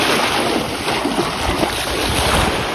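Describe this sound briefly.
Shallow seawater splashing and sloshing as someone wades in, with small waves washing on the shore and wind buffeting the microphone.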